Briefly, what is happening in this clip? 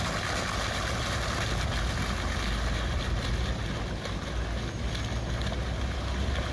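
Oase Schaumsprudler foaming fountain jet throwing an aerated column of water that splashes back into the pond: a steady rush of falling water with a low rumble underneath.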